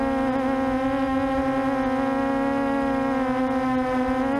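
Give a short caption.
QAV400 quadcopter's motors and propellers buzzing steadily, heard from the onboard camera.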